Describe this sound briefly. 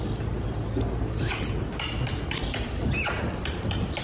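Horse trotting under a rider on soft dirt arena footing: a run of dull hoofbeats with scattered light clicks.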